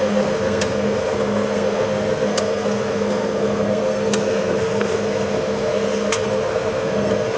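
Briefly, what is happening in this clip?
Bridgeport variable-speed J-head vertical milling machine running under power, a steady whirring hum with a lower tone that pulses, sounding really good. A few light clicks come through now and then.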